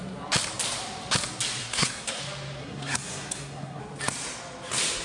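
Airsoft guns firing, sharp single pops at irregular intervals, about ten in five seconds.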